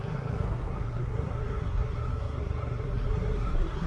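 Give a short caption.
Yamaha motor scooter's engine running while it rides along a road, its pitch rising and falling with speed, under heavy wind rumble on the microphone.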